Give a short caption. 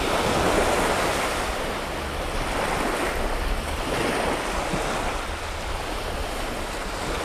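Waves breaking and washing up a beach.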